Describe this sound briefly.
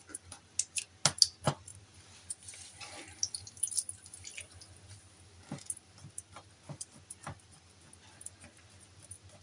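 A wooden skewer repeatedly jabbed into a raw turkey fillet on a glass cutting board.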